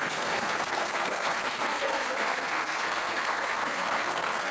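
Audience applauding steadily, a dense roomful of clapping.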